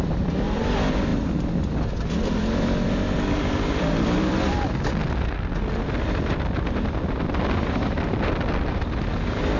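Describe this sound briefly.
Polaris RZR side-by-side engine running hard, heard from inside the open cab. Its pitch repeatedly climbs and falls as the driver accelerates and lets off.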